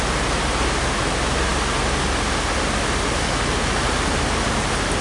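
Steady rush of a shallow stream running over rocks and riffles.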